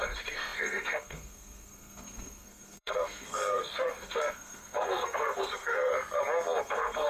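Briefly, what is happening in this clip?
Voices received over an ICOM radio, thin and narrow-band from the radio's speaker, talking in several stretches with short pauses.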